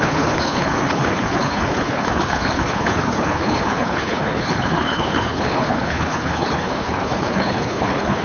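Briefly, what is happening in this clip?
Steady city street noise: road traffic and the voices of people on the pavement.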